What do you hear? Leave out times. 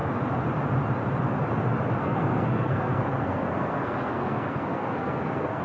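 Lockheed C-130H-30 Hercules's four Allison T56 turboprop engines at takeoff power as the aircraft lifts off and climbs away: a steady, deep engine noise.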